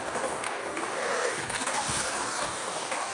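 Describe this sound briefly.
Skateboard wheels rolling on concrete: a steady rolling hiss with scattered small clicks.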